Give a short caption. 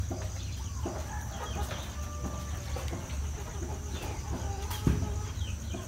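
Outdoor yard sounds: chickens clucking now and then.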